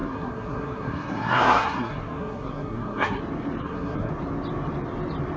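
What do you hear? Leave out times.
Steady engine hum and road noise from the vehicle the camera rides in as it drives along.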